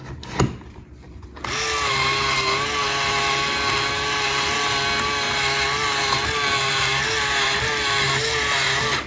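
KiwiCo Eureka Crate electric pencil sharpener, a small motor-driven kit, running and grinding a pencil. It starts about one and a half seconds in with a slightly wavering hum under the grinding and stops near the end. A single knock comes about half a second in.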